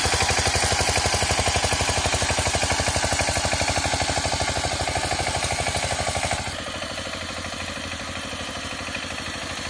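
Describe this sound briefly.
Single-cylinder diesel engine of a walk-behind power tiller running steadily under load while churning paddy mud.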